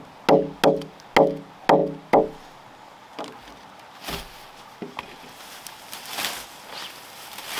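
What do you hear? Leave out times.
Wood being chopped by hand with a blade: a single strike.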